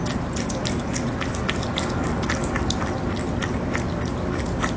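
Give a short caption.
Opossum eating yogurt: a dense, continuous run of small chewing and smacking clicks.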